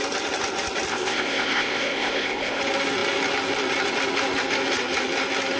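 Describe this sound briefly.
Boss 'Cyclone' 850-watt mixer grinder with a copper motor, running at full speed with its small stainless-steel dry jar, grinding dried turmeric into powder.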